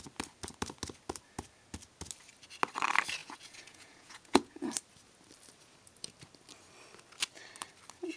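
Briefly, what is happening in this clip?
Wood-mounted rubber stamp being pressed and tapped repeatedly onto card on a table, giving clusters of sharp knocks, with paper rustling as the card is handled.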